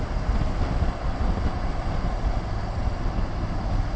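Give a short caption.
Motorcycle riding at road speed, its engine hum nearly buried under a loud, steady rumble of wind buffeting the microphone.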